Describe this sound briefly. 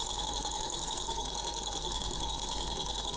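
Small model Stirling engine running steadily on the heat of its spirit-burner flame, its flywheel and linkage making a fast, even mechanical patter.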